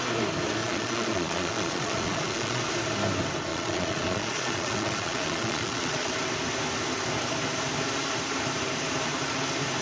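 Countertop blender switched on and running at high speed, its motor starting abruptly and blending pineapple chunks, milk, coconut and ice cream. It churns unevenly for the first few seconds while the chunks break up, then runs steadily as the mix turns smooth.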